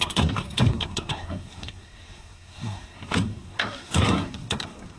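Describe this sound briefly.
Steel trailer safety chains clinking and rattling as they are handled and shackled onto a 4WD's tow bar.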